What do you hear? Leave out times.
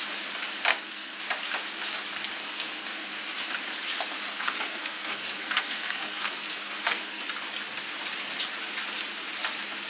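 Steady rain falling, with many sharp individual drops ticking.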